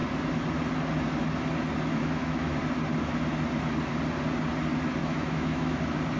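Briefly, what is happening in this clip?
Steady machine hum: a low two-note drone over an even hiss, unchanging.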